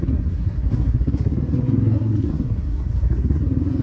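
Side-by-side UTV engine running under load as the machine crawls over rough ground, its revs rising and falling in a few swells.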